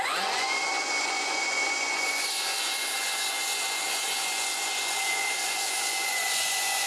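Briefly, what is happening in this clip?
Milwaukee Fuel circular saw cutting plywood.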